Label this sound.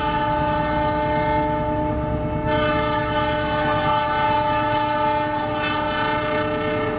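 train horn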